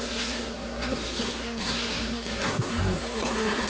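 Light knocks and clicks as quince pieces and a steel stockpot are handled. From about two and a half seconds in, water is poured from a small saucepan into the pot over the fruit. A steady low hum runs underneath.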